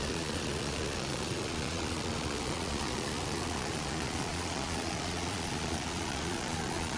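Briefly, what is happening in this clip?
Waterfall pouring over rock ledges close by: a loud, steady rush of falling water.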